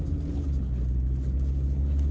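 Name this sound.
vehicle engine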